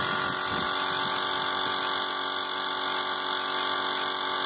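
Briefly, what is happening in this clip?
A motor running steadily, a constant hum and whine with several fixed tones, with a few soft knocks over it.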